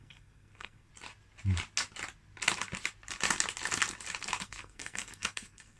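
Walkers Sriracha potato crisps crunching in the mouth as they are chewed, a quick run of crackly crunches beginning about one and a half seconds in.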